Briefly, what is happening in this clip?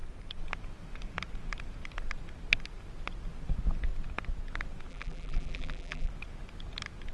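Irregular clicks and knocks of a person in gloves and wetsuit boots clambering over a half-sunken fibreglass sailboat, gripping its metal rails and lines, over a steady low rumble.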